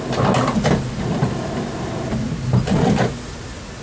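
HP Officejet Pro 8600 inkjet printer starting a print job, its feed and print mechanism running, with a louder stretch of movement about three seconds in.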